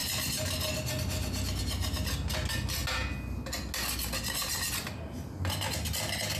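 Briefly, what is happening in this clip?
Chemical paint remover fizzing and crackling on a bike frame and chrome handlebar as the softened paint blisters and lifts, a dense crackling hiss that cuts out abruptly several times.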